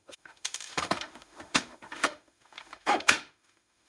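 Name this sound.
drill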